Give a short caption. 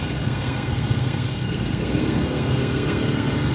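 Motorcycle engine running in stop-and-go city traffic.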